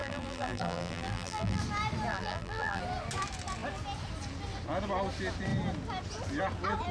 Sat., 30.08.2008, 17:00
children, playground slide, arab men gaming
Berlin, 30 August